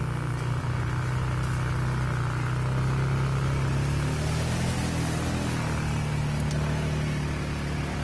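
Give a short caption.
ATV engine running steadily while riding a dirt trail.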